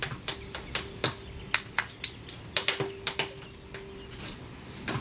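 Quick, uneven percussive taps and thumps from a solo performer's routine on a stage, with a faint steady hum that comes and goes.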